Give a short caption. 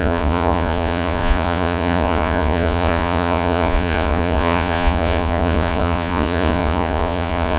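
A drain jetter running steadily: the engine and high-pressure pump work at a constant load while the jetting hose washes out the blocked drain.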